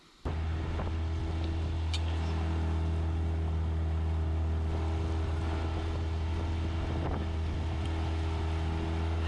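Outboard motor running at a steady speed, heard from aboard the small boat it drives. It starts abruptly less than half a second in and holds an even hum with no change in pitch.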